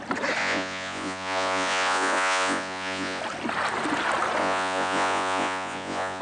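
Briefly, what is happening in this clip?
Sea water splashing and lapping against a plastic kayak's hull, an uneven wash of small splashes that swells and fades.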